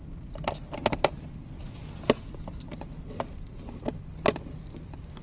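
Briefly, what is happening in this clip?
Plastic spatula scraping and tapping in a frying pan as fried potatoes and egg are scooped out into a plastic container: a string of irregular clicks and knocks.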